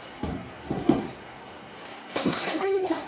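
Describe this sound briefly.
A metal spoon and fork scraping and clinking against ceramic noodle bowls during eating.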